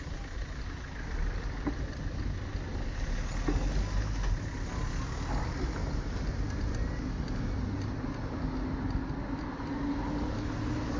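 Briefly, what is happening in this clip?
Street noise from a moving bicycle: low rumble of tyres and wind on the microphone, with a car engine running close by and scattered clicks and rattles.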